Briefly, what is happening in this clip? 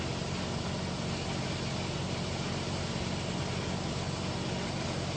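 Steady low hum under an even hiss, unchanging throughout: background room noise.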